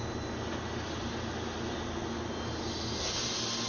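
Keihan 3000-series electric train moving through an underground station with a steady low rumble. About three seconds in, a sudden loud hiss of air comes in on top of it.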